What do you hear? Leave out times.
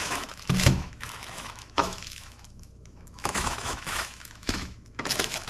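Plastic packaging crinkling and rustling as padded poly mailers are opened and the plastic wrap is pulled off an item, in irregular handling noise with sharp crackles. A few heavier thunks come from things being set down on the table.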